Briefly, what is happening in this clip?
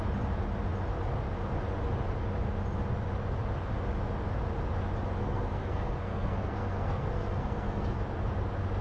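Caterpillar motor grader's diesel engine running steadily.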